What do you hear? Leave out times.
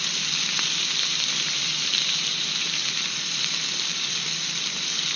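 Cut-up raw bacon frying in a hot skillet: a steady sizzle with scattered small pops.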